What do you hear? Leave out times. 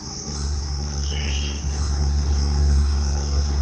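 Steady high-pitched insect chorus.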